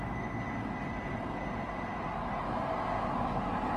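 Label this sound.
car traffic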